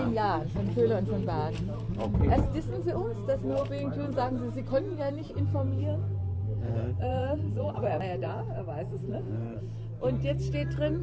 Sailors Inn
Aus der Serie "Immobilien & Verbrechen". Schnaps, Gespräche und Post vom Investor.
Keywords: Gentrifizierung, St. Pauli, Köhler & von Bargen, NoBNQ - Kein Bernhard Nocht Quartier
Hamburg, Germany